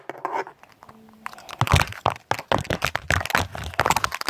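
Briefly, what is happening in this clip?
Plastic toy blocks and fingertips tapping, scratching and rubbing right against the phone's microphone.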